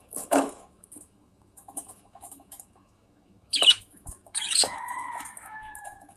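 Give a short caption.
Budgerigars chirping faintly in short high bursts, with scattered sharp clicks and taps.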